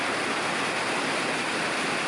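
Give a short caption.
Hara Fudō Falls, a tall mountain waterfall, pouring down a rock face: a steady, unbroken rush of falling water.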